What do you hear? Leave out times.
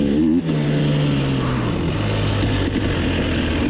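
KTM 300 single-cylinder two-stroke dirt bike engine under way off-road, its revs rising and dropping again and again with the throttle and gear changes.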